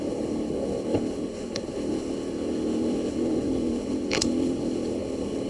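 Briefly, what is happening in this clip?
Dirt bike engine running steadily, its pitch wavering up and down with the throttle, with a handful of sharp knocks over it.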